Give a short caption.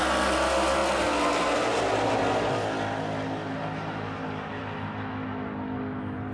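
Turbocharged drag radial race cars holding high revs at the starting line.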